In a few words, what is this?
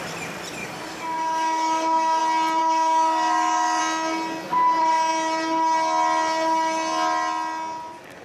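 train horn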